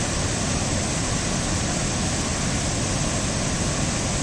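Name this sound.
waterfall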